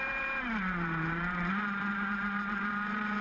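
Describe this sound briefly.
Onboard sound of a 125 cc two-stroke racing kart engine at racing speed. Its pitch climbs steadily along the straights.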